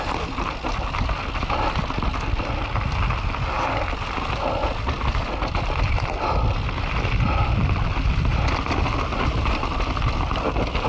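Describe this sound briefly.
Enduro mountain bike rolling down a dry dirt singletrack: steady tyre noise with frequent small clicks and rattles from the bike over roots and twigs.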